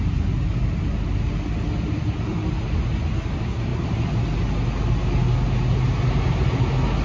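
Inside an Alstom NS-93 rubber-tyred metro car pulling out of a station: a steady low rumble of the running gear and traction, growing slightly louder as the train gathers speed.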